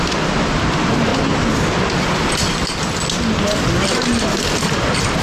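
Steady outdoor background hiss with faint, distant voices and a scatter of light clicks and rustles in the middle.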